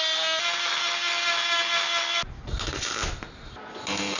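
Handheld rotary deburring tool spinning against the edge of a cut slot in steel plate with a steady whine, its pitch shifting slightly about half a second in. The whine cuts off about two and a half seconds in, and short crackling bursts of MIG tack welding follow.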